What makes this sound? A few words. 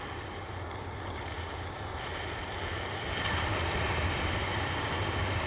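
wind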